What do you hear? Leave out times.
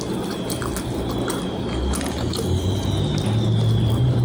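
Close-up eating sounds: someone chewing mouthfuls of chicken biryani eaten by hand, with many scattered sharp clicks.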